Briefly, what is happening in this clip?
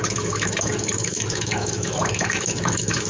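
Water falling through a small popsicle-stick water wheel and splashing into a plastic tub, a steady trickle with irregular drips and small splashes.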